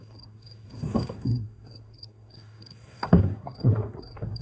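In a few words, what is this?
cricket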